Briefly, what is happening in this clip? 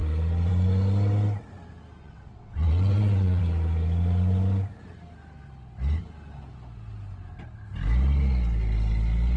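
A loaded dump truck's diesel engine revs hard in about six long bursts, its pitch rising and falling, and drops back between them. The wheels are bogged in deep mud and the truck is struggling to pull itself out.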